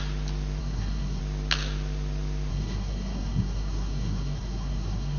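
Steady electrical mains hum on the microphone line, broken by two sharp clicks, about half a second and a second in, and a faint knock near the end as items on the altar are handled.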